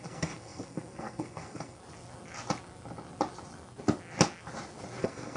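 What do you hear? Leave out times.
Light handling sounds of small objects being worked in the lap: scattered taps, clicks and rustles.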